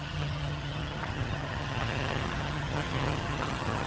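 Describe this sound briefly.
A motor vehicle passing nearby.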